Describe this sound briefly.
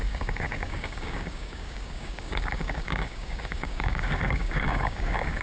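River current over a gravel bed, heard underwater through a GoPro housing: a steady low rumble with irregular clusters of clicks and crackles.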